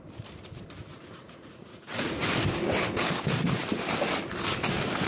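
Plastic wrapping rustling and crinkling as a hand digs among plastic-bagged fishing tackle in a cardboard carton, starting about two seconds in.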